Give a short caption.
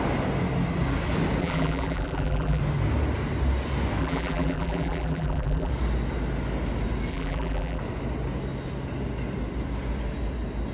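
R68-series New York City Subway D train pulling out of the station and running off into the tunnel.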